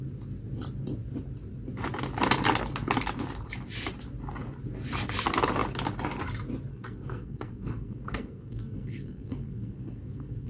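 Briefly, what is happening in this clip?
Chips being crunched and chewed at close range, a steady run of small crackly bites, with louder bouts of crunching and rustling now and then as a hand goes into the chip bag.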